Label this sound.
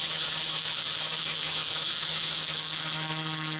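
drone motors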